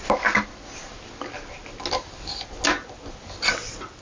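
A few faint clicks of a screwdriver on hard plastic, the clearest about three seconds in: the screwdriver taken up and used to pop open the snap-off bolt covers on a toilet seat hinge.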